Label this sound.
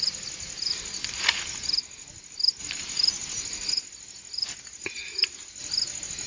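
insect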